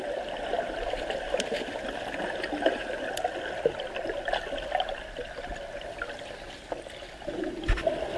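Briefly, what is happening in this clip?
Spring water gurgling and bubbling, with scattered small pops.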